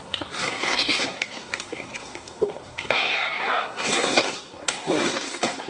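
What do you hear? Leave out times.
Close-miked eating: biting and chewing braised beef trotter, a string of irregular wet smacks and sucking noises from the sticky, collagen-rich skin and tendon.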